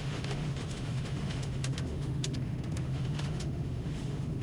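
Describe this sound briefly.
Steady rumble of a car driving on a wet gravel road, heard inside the cabin, with scattered sharp ticks of rain and grit hitting the body and glass.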